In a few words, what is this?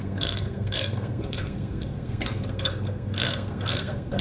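ratchet wrench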